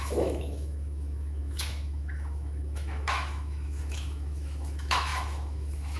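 Baby monkey drinking milk: a few short wet squishing sounds, a second or two apart, with a sharp click about one and a half seconds in, over a steady low hum.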